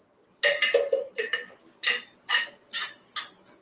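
Metal water bottle handled after a drink: a run of about eight light clicks and knocks at uneven spacing, starting about half a second in and lasting some three seconds.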